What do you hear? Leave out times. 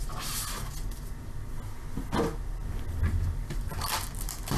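Cellophane-wrapped cardboard box of 2018-19 Upper Deck SP Authentic hockey cards being handled and unwrapped: scattered clicks and knocks.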